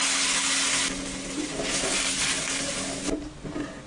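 Hot oil and fried spice paste sizzling as water is poured into the frying pan. The hiss weakens about a second in and dies out about three seconds in, with a few light clicks of the spatula and a low steady hum underneath.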